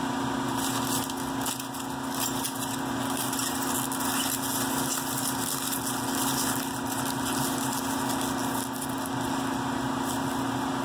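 Aluminium foil crinkling in irregular crackles as gloved hands wrap it back over a jar, over a steady hum.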